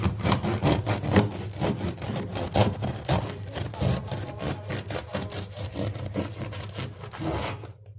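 Knife sawing back and forth through the crisp crust and soft crumb of a homemade loaf on a wooden cutting board: a fast run of scraping strokes, several a second, that stops near the end.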